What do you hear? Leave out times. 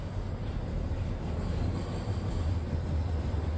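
Toronto TTC Line 1 subway train running between stations, heard from inside the car.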